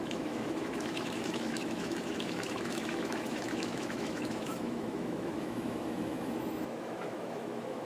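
Tap water running and splashing into a large steel wok as it fills, stopping about five seconds in, over a steady low kitchen hum.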